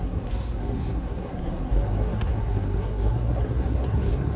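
Steady low road and engine rumble inside the cabin of a Mercedes-Benz with a 350 hp diesel while driving, with a short faint hiss about half a second in and a few faint ticks.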